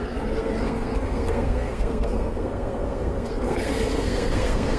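Honeybees buzzing in a steady hum around a hive that is open for inspection.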